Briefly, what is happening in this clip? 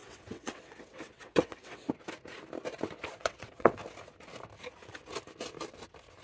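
Cardboard cereal box being handled and torn apart: scattered taps, knocks and crinkling.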